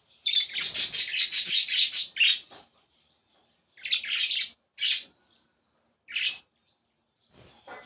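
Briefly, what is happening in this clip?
Budgerigar chicks cheeping.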